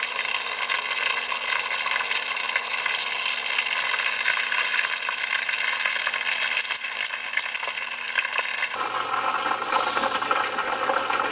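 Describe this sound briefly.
Oil sizzling and crackling as supermarket yakitori skewers shallow-fry in a frying pan, a dense patter of small pops.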